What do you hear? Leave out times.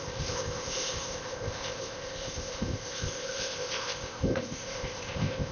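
Norwegian State Railways class 21c steam locomotive working away down the line: irregular exhaust chuffs over steady steam hiss and rail noise.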